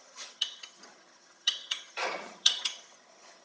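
Old metal elevator part being handled: about five sharp metallic clinks and knocks, with a short scraping rub a little past halfway.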